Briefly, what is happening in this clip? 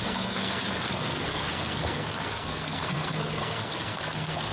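Small waves lapping and splashing against shoreline boulders, a steady wash of moving water. A faint low hum comes and goes underneath.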